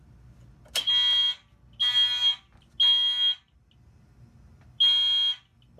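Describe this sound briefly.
Simplex fire alarm horns and horn strobes sounding together in groups of three short blasts with a pause between groups, the temporal-3 evacuation pattern of a fire alarm system in alarm.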